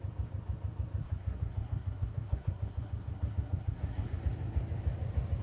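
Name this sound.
diesel engine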